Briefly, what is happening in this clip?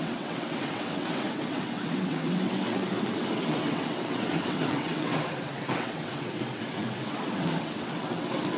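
A battery-powered toy car's small motor and gears running steadily, with a few sharp clicks.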